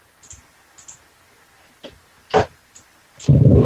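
A few light clicks over quiet call audio: faint ticks early on, then one sharper click about two and a half seconds in. Near the end a louder rush of noise starts up, running into a voice.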